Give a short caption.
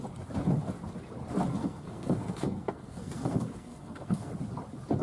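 Wind buffeting the microphone and choppy water slapping against a small boat's hull, in uneven gusts and splashes.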